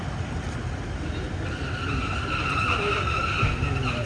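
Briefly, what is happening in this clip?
Large SUVs in a slow motorcade rolling over paving with a low rumble.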